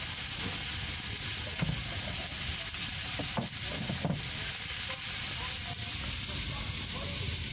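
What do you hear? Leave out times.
Salmon frying in a pan: a steady, loud sizzle.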